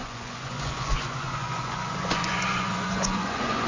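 A switch clicks on, and a ventilation fan motor starts and runs with a steady low hum.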